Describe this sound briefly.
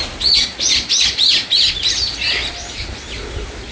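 Wild songbird singing two fast runs of repeated high, down-slurred notes.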